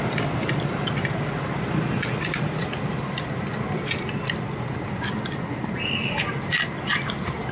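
A dog eating fish scraps from a steel bowl: faint chewing with scattered small clicks, the sharpest about six and a half seconds in.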